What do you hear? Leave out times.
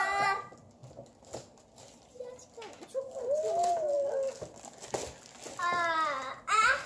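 Young children's voices babbling and calling out.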